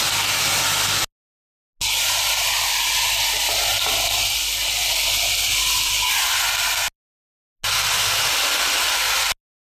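Ground paste dropped into hot oil in a steel wok, sizzling as it hits the oil and then frying with a steady sizzle while it is stirred with a steel spoon. The sound cuts out dead twice, for under a second each time.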